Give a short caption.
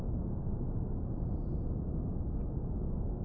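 Low, steady rumbling drone of film sound-design ambience.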